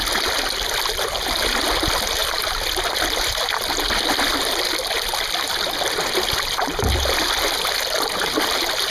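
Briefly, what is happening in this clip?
Kayak paddling on calm water: the steady trickle and drip of water running off the paddle blades, with faint splashes as they dip.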